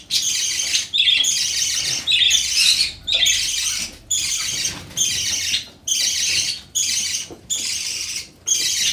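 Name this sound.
budgerigar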